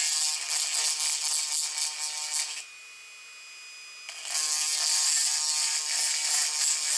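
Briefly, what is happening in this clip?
Handheld rotary tool running at a low speed setting, its tapered bit grinding old epoxy out of a joint hole in a balsa-wood puppet armature.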